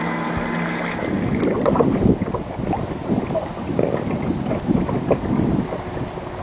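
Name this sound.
water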